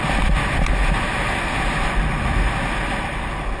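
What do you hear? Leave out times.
Skis hissing through powder snow on a downhill run, with wind rushing over the camera microphone.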